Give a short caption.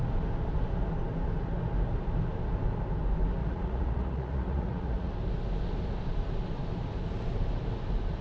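Kia e-Soul electric crossover driving at speed on a wet expressway: steady tyre and road noise with wind, and no engine note since the car is electric.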